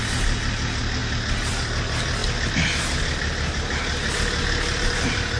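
Nissan GQ Patrol's TD42 straight-six diesel running steadily at idle while its electric winch pulls the vehicle along a slippery clay track under remote control.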